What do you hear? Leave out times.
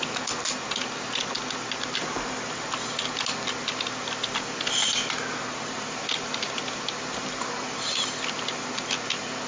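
Computer keyboard keys pressed one by one in slow, irregular clicks with pauses between them, typing a short line of boot options. A faint steady hum sits underneath.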